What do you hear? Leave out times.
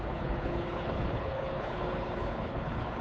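Semi-truck's diesel engine running at low speed while the rig is manoeuvred toward a loading dock.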